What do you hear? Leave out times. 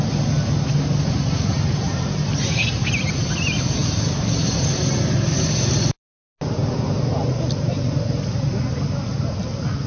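Steady outdoor background noise, a continuous low rumble.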